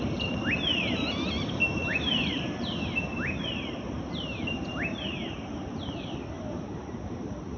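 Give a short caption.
Birds calling in a mangrove estuary.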